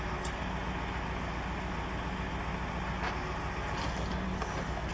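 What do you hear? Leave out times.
Truck engine running steadily with a low hum while it drives the hydraulic grapple crane, with a few faint clicks of metal.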